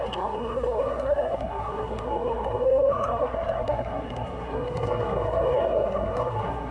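Tokyu 9000 series electric train's GTO VVVF inverter and traction motors whining as the train pulls away and accelerates, heard from inside the car. Several tones climb in overlapping steps, with a low steady running rumble beneath.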